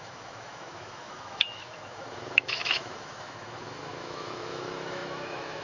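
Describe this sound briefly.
Steady high-pitched insect drone of a tropical forest.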